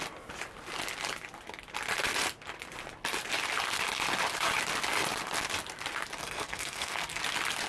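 Clear plastic packaging crinkling and rustling as hands rummage through and handle it, sparser at first and louder and busier from about two and a half seconds in.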